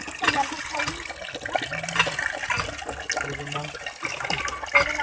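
Tap water pouring in a stream into a metal bowl of water while a hand sloshes and rinses whole fish in it, with a steady rush and small splashes.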